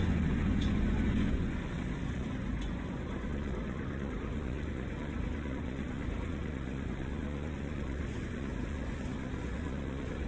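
An engine running at idle with a low, steady hum. It drops in level about one and a half seconds in and carries on as a quieter low rumble.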